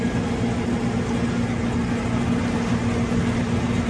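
Engine of a Harbour Hopper amphibious tour vehicle running steadily, heard from on board, with a constant hum.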